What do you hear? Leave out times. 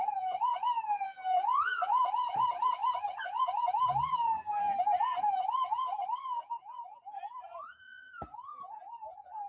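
Police siren in a rapid yelp, its pitch warbling quickly up and down.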